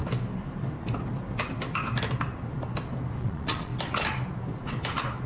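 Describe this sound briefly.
Irregular sharp metallic clicks and taps of a hand tool working a bolt on an electric scooter's front suspension, a few louder clacks among them, over a steady low hum.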